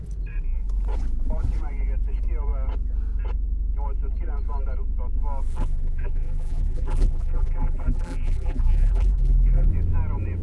taxi message receiver, short
international city scapes and social ambiences
Magyarország, European Union